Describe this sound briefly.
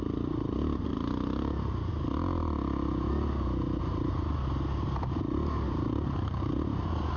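Sport ATV engine running at trail-riding speed, its revs rising and falling continually.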